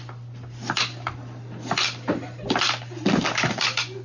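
Black pucks of a wooden Sling Puck board game being shot with the elastic band, making a quick, irregular series of sharp clacks as they hit the wooden board.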